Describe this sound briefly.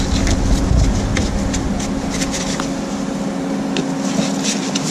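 Screwdriver working a hose clamp on a van's plastic air-intake hose: many small clicks and scrapes of metal and plastic, over a steady low hum.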